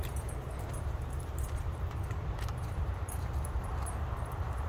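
Walking along a leaf-covered dirt trail: a steady low wind rumble on the phone's microphone, with scattered light metallic jingles from a dog's collar tags and footsteps on the path.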